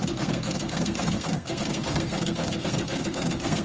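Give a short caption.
Radial component insertion machine running, putting LEDs into a circuit board: a fast, steady mechanical clatter of rapid ticks.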